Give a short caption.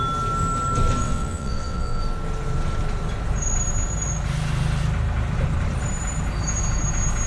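Irisbus Agora S diesel bus heard from inside the cabin, its engine pulling and changing pitch as the bus accelerates.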